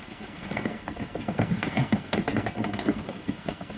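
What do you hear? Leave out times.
Irregular metallic clicks, knocks and clinks of hand tools and steel cable at the pulley bracket of a BAL Accu-Slide room's cable system.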